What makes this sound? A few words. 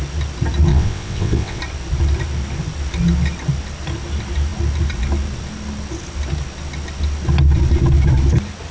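water lapping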